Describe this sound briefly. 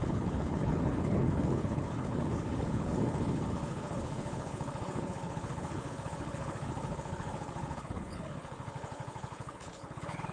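A vehicle engine running while driving along a road.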